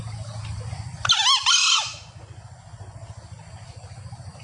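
A male green junglefowl gives a short, loud two-part crow about a second in, the wild cock's call.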